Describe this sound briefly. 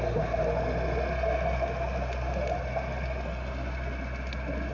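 Scuba regulator breathing heard underwater.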